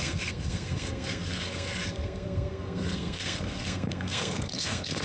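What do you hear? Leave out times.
A large concrete paver being shifted and set into a bed of sand, with gritty scrapes and a few sharp knocks of slab on slab.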